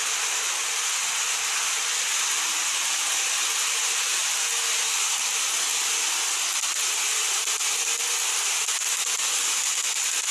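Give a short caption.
Model 813 series electric train running along the layout track.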